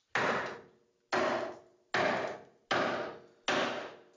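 Hammer blows on a rusted steel truck spring to knock it loose: six sharp metallic strikes about one every 0.8 s, each ringing briefly.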